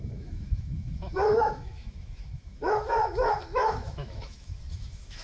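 A dog barking: one bark about one and a half seconds in, then four quick barks a second later, over a steady low rumble.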